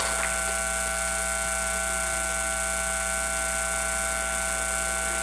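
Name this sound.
electrical hum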